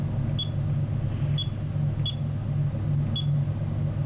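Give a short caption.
Key-press beeps from an APEX on-board bus terminal as its buttons are pressed.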